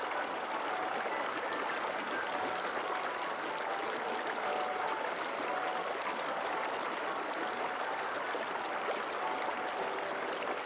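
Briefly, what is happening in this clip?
Small rocky mountain stream rushing and splashing over stones, a steady, loud water noise.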